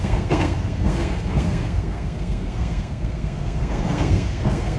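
Subway train running, heard from inside the carriage: a steady low rumble with a faint steady hum, and a few brief clacks of the wheels.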